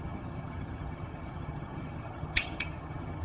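Low room tone with a faint steady hum, broken by two light, sharp clicks about two and a half seconds in, a fraction of a second apart. Near the end the sound drops out completely for a moment.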